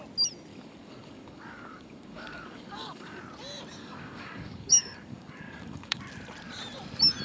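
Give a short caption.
Flock of birds, gulls among them, calling with many short, sharp cries, single and in quick clusters, some overlapping, over a steady low background hum.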